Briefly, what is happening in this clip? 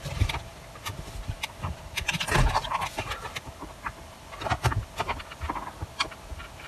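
Metal radio-removal keys clicking and scraping in the slots of an Audi A4 B6/B7's Navigation Plus head unit, and the plastic dash trim around it being pulled loose. An irregular run of sharp clicks and rattles.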